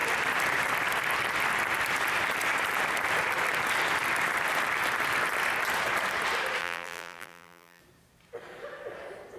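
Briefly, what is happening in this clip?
Concert-hall audience applauding as the conductor walks out to the podium.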